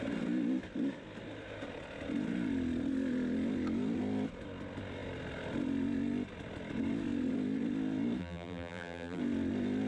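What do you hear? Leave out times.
2018 KTM 300XC's 300 cc two-stroke single-cylinder engine, through a stock pipe and an FMF Turbine Core 2.1 silencer, revving up and down over and over as the throttle is opened in bursts and rolled off while the enduro bike is ridden along a woods trail.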